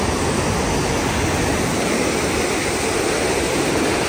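Fast, silt-laden mountain river rushing over rocks and a small weir: a steady, loud, even rush of water.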